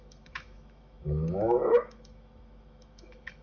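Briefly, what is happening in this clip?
Light computer mouse clicks and key taps over a steady electrical hum.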